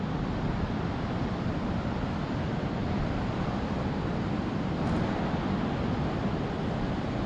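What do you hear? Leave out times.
Steady roar of Pacific surf breaking on the beach, mixed with wind buffeting the microphone.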